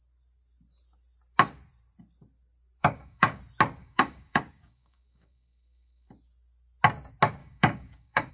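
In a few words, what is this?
chisel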